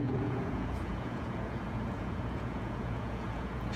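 A pause in amplified speech in a hall: the last word's echo fades over the first second, leaving a steady low hum and faint room noise.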